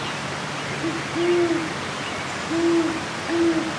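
Great horned owl hooting in its rhythmic territorial pattern: a short low hoot and a longer one, a pause, then two more drawn-out hoots.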